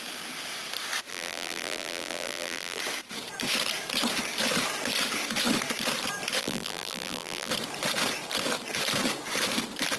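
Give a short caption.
Metal spoon mashing grill-roasted tomatoes and chiles in a plastic bucket.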